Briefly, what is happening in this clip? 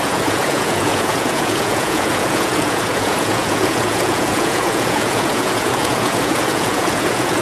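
Steady rushing water of a small waterfall and river: an even, unbroken hiss with no changes.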